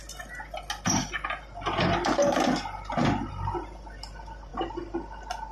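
Stones and earth dropping from a backhoe bucket into a tractor trolley: a sharp crash about a second in, a run of clattering impacts around two to three seconds, and one more just after three seconds, over the steady running of the diesel engines.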